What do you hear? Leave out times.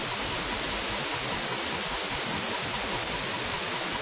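Steady, even hiss of recording noise, with no distinct sounds standing out.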